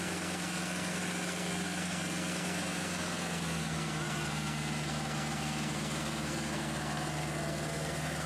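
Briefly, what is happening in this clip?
Diesel engine of a Mitsubishi dump truck labouring slowly through deep mud at steady revs.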